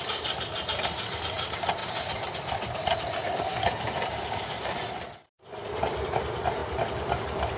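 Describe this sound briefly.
Roundhouse Silver Lady 16mm-scale live steam locomotive hissing steam.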